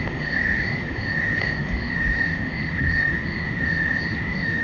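Frogs calling in a night chorus: one call pulses steadily about twice a second, with a fainter, faster, higher chirping over it.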